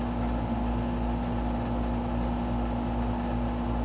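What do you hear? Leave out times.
A steady machine hum made of several constant tones over an even noise, with no change in level or pitch.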